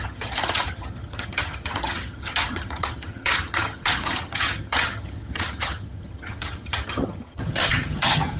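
Irregular clicks and knocks from a shower commode chair being wheeled on its casters across a wooden floor, with footsteps; near the end two sharper knocks about half a second apart.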